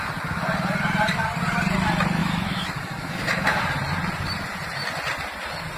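Wooden toothed rake dragged through a layer of loose granules on concrete, a steady rough scraping and rustling, with a low hum and indistinct voices underneath.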